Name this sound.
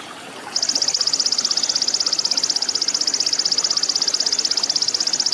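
songbird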